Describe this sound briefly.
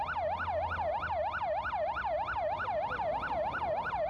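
Emergency vehicle siren sounding continuously in a fast yelp.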